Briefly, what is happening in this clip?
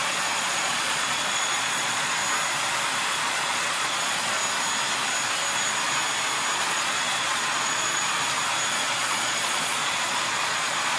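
Corded stick vacuum cleaner running steadily, a hiss of air with a thin high motor whine over it.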